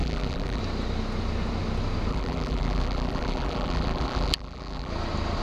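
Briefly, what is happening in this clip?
Steady vehicle engine and road noise heard from inside a car driving slowly.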